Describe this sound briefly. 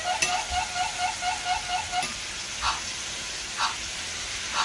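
Cubed pork and onions sizzling in a stainless-steel pan while a metal spoon stirs them.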